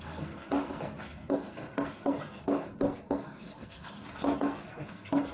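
Handwriting on a diagram: about eleven sharp, irregularly spaced taps and short strokes of a writing tool, each tap with a brief low ring.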